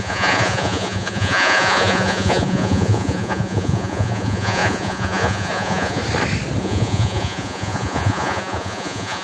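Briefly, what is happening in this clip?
Wind rushing over the microphone of a phone carried by a skier going down a groomed piste, mixed with the hiss and scrape of skis on hard-packed snow.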